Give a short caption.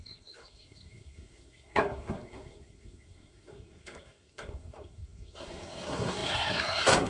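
Metal roof panels and lumber being handled during roofing work: a scattered series of knocks and thunks.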